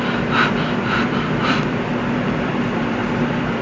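Four quick puffs of breath about half a second apart, over the steady hum of an electric fan.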